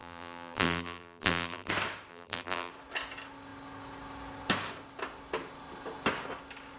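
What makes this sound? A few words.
hammer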